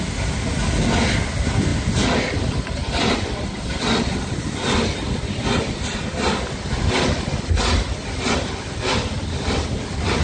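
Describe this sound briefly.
The exhaust beats of 60163 Tornado, a three-cylinder Peppercorn A1 Pacific steam locomotive, as it pulls away with its train, with a steady rumble beneath them.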